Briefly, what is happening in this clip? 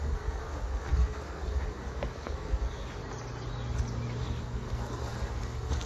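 Honeybees buzzing around an opened hive: a steady hum of many wings.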